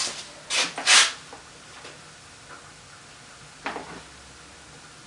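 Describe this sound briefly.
A few short scraping clatters as parts on a Poulan Pro snowblower's engine are handled.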